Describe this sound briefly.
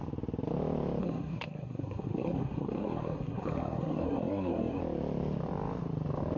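Dirt bike engine running under constant throttle changes, its pitch rising and falling again and again as it rides a tight trail, heard from the rider's helmet. A few sharp knocks cut through.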